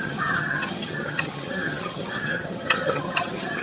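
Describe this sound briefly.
A wooden spatula stirs and scrapes a thick onion-tomato masala in a nonstick pan, with scattered light ticks and knocks where it hits the pan.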